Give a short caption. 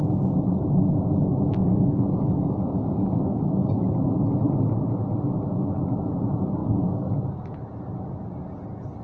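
Engine and road noise heard from inside a moving vehicle.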